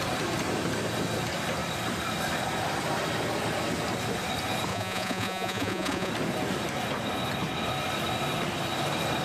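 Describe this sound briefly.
Industrial hydraulic guillotine paper cutter running while it cuts stacks of paper.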